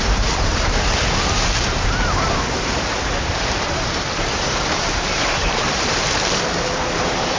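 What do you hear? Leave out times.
Choppy inlet water and wind buffeting the microphone.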